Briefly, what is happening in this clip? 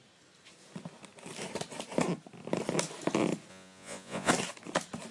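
Tape being torn and a cardboard box being pulled open.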